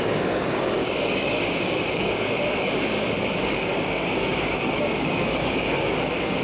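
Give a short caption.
Steady din of a busy exhibition hall.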